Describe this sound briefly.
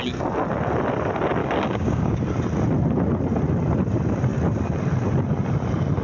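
Engine and road noise of a moving vehicle, a steady low rumble.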